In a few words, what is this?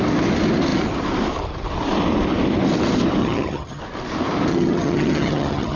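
snowboard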